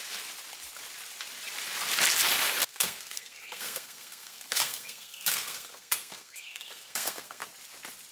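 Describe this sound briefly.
A blade chopping at green bamboo-like stems, with leafy branches rustling and swishing as a long cut pole is pulled through the undergrowth. Sharp knocks come scattered throughout.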